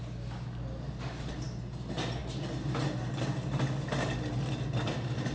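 Restaurant background noise: a steady low hum with scattered clicks and light clatter that grow busier about two seconds in.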